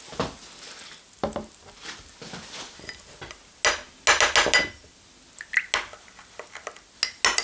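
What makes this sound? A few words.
spoon, frying pan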